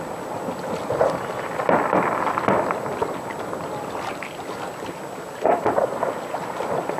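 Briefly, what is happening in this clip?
Distant fireworks display: irregular sharp bangs of shells bursting, some in quick pairs or clusters, with a faint crackle between them.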